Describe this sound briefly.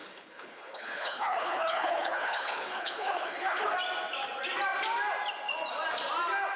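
A basketball dribbling and bouncing on a gym's hardwood floor during play, among the shouts and chatter of players and spectators in a reverberant gym.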